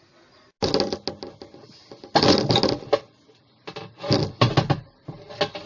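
Plastic pulsator of a Sharp twin-tub washing machine being pried up at its edge and lifted off its shaft: plastic scraping, creaking and clattering in four loud, crackling bursts.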